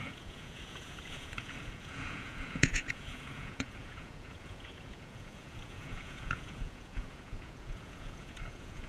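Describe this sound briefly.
Bankside grass rustling and light water sounds as a hooked pike is drawn into the shallows and landed by hand.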